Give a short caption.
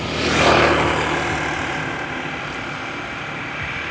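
A motor vehicle passing by.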